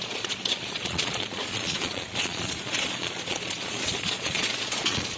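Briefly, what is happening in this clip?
Footsteps of several people crunching over substation gravel, an irregular run of short crunches.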